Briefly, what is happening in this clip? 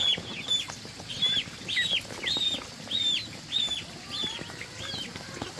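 Chickens calling.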